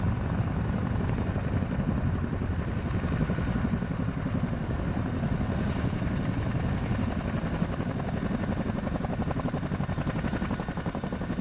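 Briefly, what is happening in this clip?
Boeing CH-47F Chinook tandem-rotor helicopter running on the ground: the rapid beat of its two rotors, with the steady high whine of its twin turboshaft engines.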